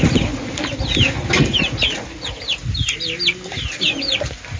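Chickens calling: many short, high peeps falling in pitch, several a second, with a few faint knocks.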